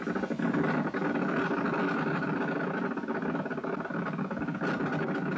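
Bats' ultrasonic cries made audible by Professor Pierce's ultrasonic detector and played through its loudspeaker. It is a fast clicking that runs together into a continuous crackling buzz, and it comes up sharply as the gain is turned up about a third of half a second in.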